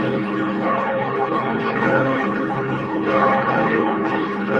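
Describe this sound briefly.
Several church bells ringing together in a continuous peal, strikes overlapping irregularly over a sustained hum of their ringing tones.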